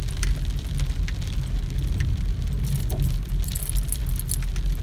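Inside a car driving on a wet road: a steady low rumble of engine and tyres, with scattered light ticks of rain hitting the car and a short sound at the very end.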